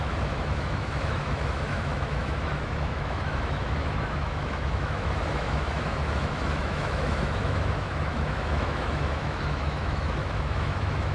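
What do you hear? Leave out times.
Steady wind rumbling on the microphone over an even wash of sea noise.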